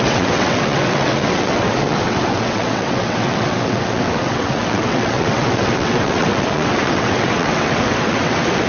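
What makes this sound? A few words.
ocean waves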